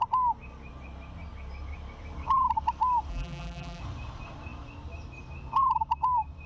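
Zebra dove (perkutut) cooing in three phrases, each of three quick, arching coos, about three seconds apart. Behind it runs a fast, even series of faint high chirps.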